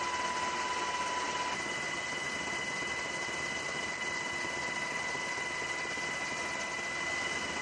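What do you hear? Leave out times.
Steady aircraft noise heard from inside the cabin: an even, loud rush with two high steady whines.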